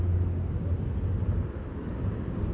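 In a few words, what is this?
engine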